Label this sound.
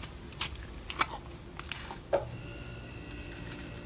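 spice container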